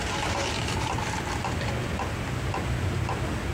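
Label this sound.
ticking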